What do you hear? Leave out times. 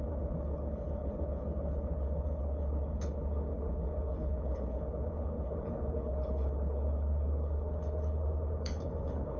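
Diesel railcar running along the line, heard from the driver's cab: a steady low drone of engine and running gear.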